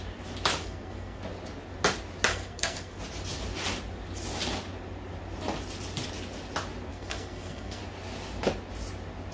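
A utility knife slitting packing tape along the seams of a cardboard box: irregular short scrapes and clicks of the blade and tape against the cardboard, over a low steady hum.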